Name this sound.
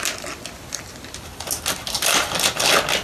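plastic packaging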